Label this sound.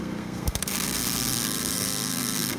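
angle grinder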